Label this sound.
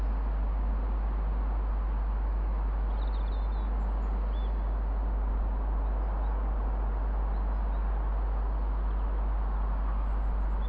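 ambience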